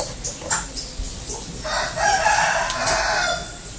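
Light taps of a chess piece on the board near the start, then a single long animal call about two seconds in, lasting about a second and a half.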